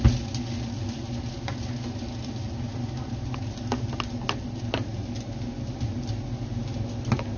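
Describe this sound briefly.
Plastic spatula stirring and tapping fried rice in a nonstick frying pan: scattered clicks and scrapes.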